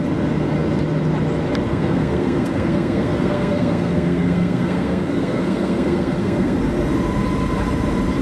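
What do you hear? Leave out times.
Boeing 737-800's CFM56-7B jet engines heard from inside the cabin over the wing: a steady rumble.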